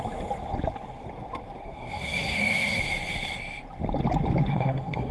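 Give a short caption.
Scuba diver breathing through a regulator, heard underwater.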